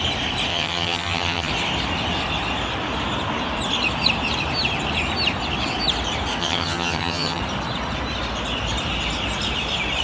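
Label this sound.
birds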